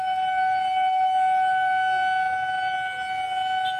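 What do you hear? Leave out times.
Fire engine siren sounding one steady, unwavering high tone with overtones, loud and held without a rise or fall.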